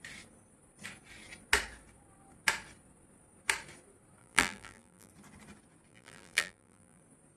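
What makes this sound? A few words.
knife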